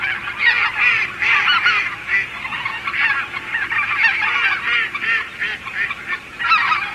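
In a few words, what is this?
geese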